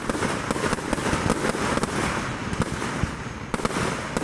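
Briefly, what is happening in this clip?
Fireworks display: aerial shells launching and bursting in a dense, continuous barrage of rapid bangs.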